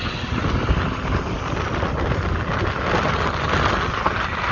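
Several small children's motorbikes running at a distance as they ride around, heard as a steady mechanical drone, with wind rumbling on the microphone.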